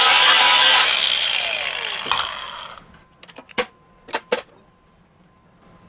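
Hercules HCB61P 20V brushless angle grinder with a ceramic flap disc grinding a bevel on 1/4-inch steel plate, then let off and spinning down with a falling whine over about two seconds. A few sharp metallic clicks follow as locking pliers are unclamped from the plate.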